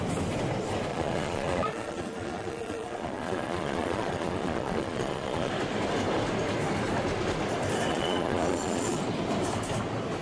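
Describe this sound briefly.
Wooden carriages of a narrow-gauge steam train rolling close past, wheels clattering over the rail joints, with two brief wheel squeals.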